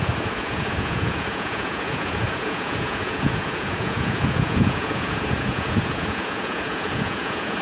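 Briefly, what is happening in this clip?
Steady background hiss, even throughout, with irregular low rumbles beneath it.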